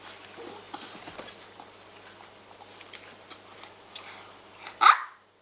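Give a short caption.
Cavalier King Charles Spaniel puppy's claws ticking on a parquet floor and soft mouthing noises as it clambers onto a lap.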